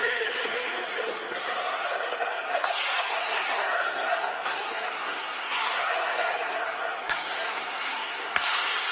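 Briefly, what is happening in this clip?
Ice hockey rink sounds.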